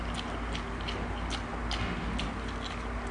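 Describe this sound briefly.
A man drinking water from a glass in long gulps, with small irregular swallowing and mouth clicks over a steady low hum.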